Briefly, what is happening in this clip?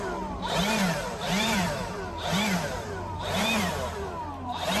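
Handheld leaf blower running, blowing ash off a car's bodywork.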